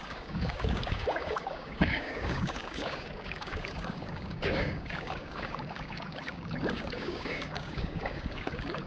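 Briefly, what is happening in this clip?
Sea water splashing and sloshing against a camera held at the surface by a swimmer, with irregular splashes from swimming strokes and small waves.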